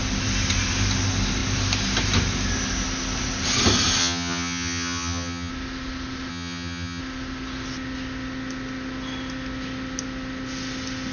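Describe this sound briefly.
Miyano LM-11 CNC lathe running, with a steady hum and a high whine.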